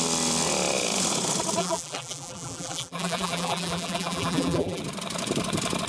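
1972 Evinrude 4 hp Lightwin two-stroke twin-cylinder outboard running, steady at first, then slowing and falling quieter about one and a half seconds in. After a sudden break it runs at idle with a fast, even firing beat.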